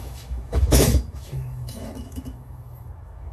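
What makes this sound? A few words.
cleaning rod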